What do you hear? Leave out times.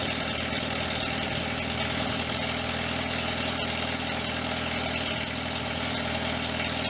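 International 354 tractor's four-cylinder gas engine running steadily at idle.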